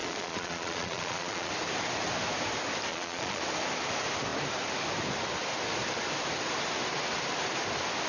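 Steady rushing of fast, shallow flowing water.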